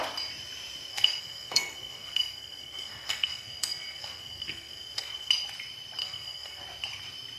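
Spoons clinking and scraping against plates and a metal bowl as several people eat, in irregular clinks, the sharpest right at the start. A steady high-pitched tone sounds behind them throughout.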